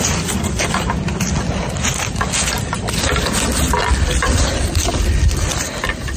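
Irregular crunching and rustling of footsteps through dry grass and brush.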